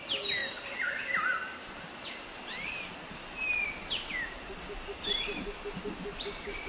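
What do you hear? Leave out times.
Wild birds chirping and whistling, many short rising and falling calls one after another, over a steady high insect hum.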